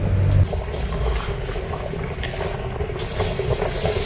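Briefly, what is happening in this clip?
Wood fire crackling under a large pot of boiling stew, with a low rumble and a few sharp pops.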